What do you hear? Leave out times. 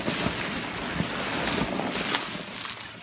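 Bubble wrap, packing peanuts and newspaper rustling and crinkling as hands rummage through a cardboard box of packing material, a steady run of crackles and crinkles.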